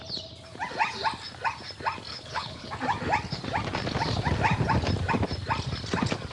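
Plains zebras barking in a fast string of short, yelping calls, starting about half a second in, over the thud of their hooves galloping on dry dirt, loudest about halfway through.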